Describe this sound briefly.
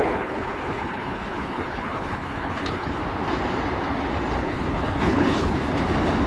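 Amtrak Northeast Regional train led by an AEM-7 electric locomotive approaching and passing at speed. Its horn sounds as it comes on, over a growing rumble and clatter of wheels on rail.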